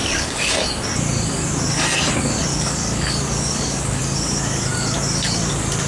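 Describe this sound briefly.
Steady high-pitched insect chirping, an even pulsing chorus, with scattered short sharp clicks and scrapes of fingers against a metal plate as rice is eaten by hand.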